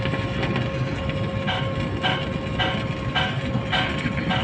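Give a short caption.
A steady machine hum with a constant tone.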